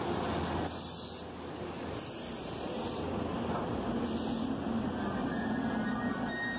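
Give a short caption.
SEPTA Silverliner IV electric multiple-unit train rolling slowly alongside the platform as it pulls in, with a steady rumble and hum from its wheels and traction equipment.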